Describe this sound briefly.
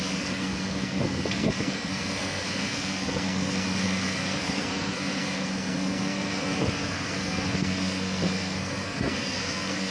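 Kubota DC70 combine harvester's diesel engine running steadily with a low hum while it works the rice crop.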